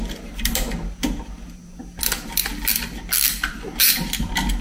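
Screwdriver tightening the terminal screw of a wall light switch's back-wire clamp, with the switch and wires handled in the fingers. It makes a series of short, faint clicks and scrapes.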